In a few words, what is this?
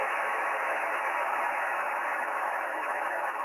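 radio receiver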